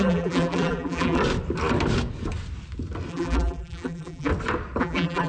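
Long-handled ratchet clicking in quick, uneven runs as it is swung back and forth on a rear subframe bolt of a 1984 Pontiac Fiero. The bolt is turning without backing out, which is taken for the bolt spinning in its bushing.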